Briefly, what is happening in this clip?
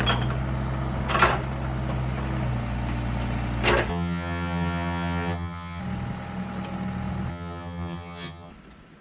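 Kubota KX121-3 mini excavator's diesel engine running steadily, with several sharp metal clanks over it as the machine works.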